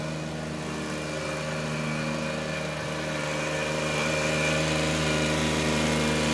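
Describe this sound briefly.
Kubota L3901 tractor's three-cylinder diesel engine running at a steady speed, growing louder as the tractor drives up close.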